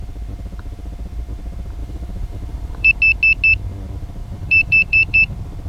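Two groups of four short, high beeps, the groups about a second and a half apart, from the onboard buzzer of a Realacc X210 FPV quadcopter lying motionless on the ground, over a low steady rumble.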